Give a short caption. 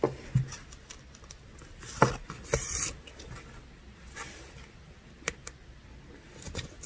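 Close-up hand beadwork: a needle pushed through stiff felt backing and thread drawn through it in a few short rasps, with scattered small clicks of glass beads.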